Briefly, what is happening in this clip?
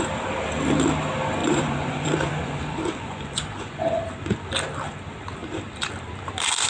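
Close-up crunching as bites are taken from a crisp kerupuk cracker.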